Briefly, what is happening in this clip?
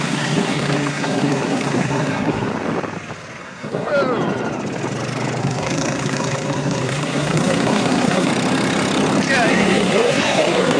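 A vehicle's engine running as it drives over a rough grassy track, with wind and rattle noise.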